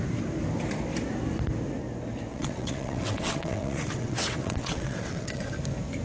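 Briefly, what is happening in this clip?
Small metal objects jingling and clinking in scattered clicks.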